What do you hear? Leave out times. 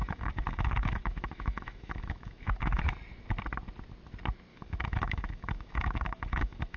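Mountain bike riding over a rough, rocky gravel trail: tyres crunching and the bike rattling, with frequent irregular knocks and jolts over a low rumble of wind on the microphone.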